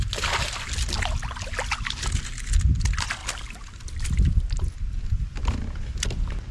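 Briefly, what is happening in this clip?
Water splashing and sloshing beside a kayak as a hooked bass thrashes at the surface while being reeled in and swung aboard, in irregular bursts, with a low wind rumble underneath.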